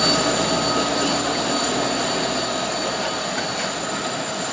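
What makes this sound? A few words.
freight train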